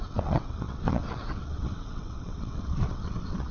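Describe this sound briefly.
Wind rushing over the camera microphone while riding a 2019 Yamaha Xmax 300 maxi scooter, with the scooter's single-cylinder engine and tyre noise underneath.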